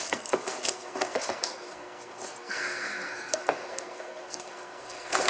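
Cardboard trading-card box handled in the hands: rubbing and rustling as it is turned over, with a few sharp clicks and taps.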